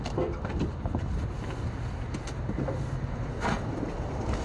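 A heavy cardboard box being hauled by rope over a rooftop parapet edge, with a few short scrapes and knocks, about half a second in and again near the end, over a steady low rumble of road traffic and wind on the microphone.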